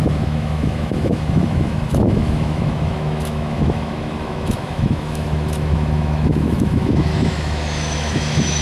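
A steady low engine drone with a fixed pitch, buffeted by irregular gusts of wind on the microphone. Near the end a thin high tone slides down and then holds.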